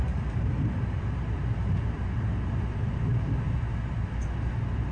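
Steady low rumble of a moving local train.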